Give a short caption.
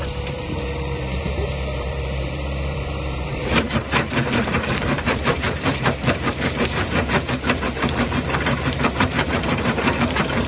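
Excavator and crusher-bucket hydraulics running with a steady hum.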